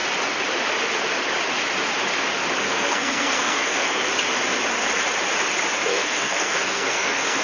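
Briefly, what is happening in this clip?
Muddy floodwater rushing down a paved street in a steady torrent, a constant wash of water noise.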